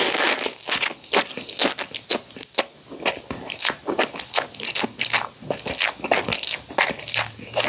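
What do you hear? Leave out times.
Close-miked slurping and chewing of soupy instant noodles.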